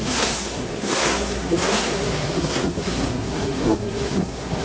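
Water rushing and splashing along the hull of a moving motorboat, with wind buffeting the microphone. The hiss comes in repeated surges over a steady low rumble.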